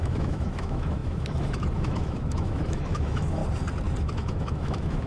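Chevrolet Trailblazer crawling over a rough, rocky trail, heard from inside the cabin: a steady low rumble with constant irregular clicks and rattles as the tyres go over rocks and gravel.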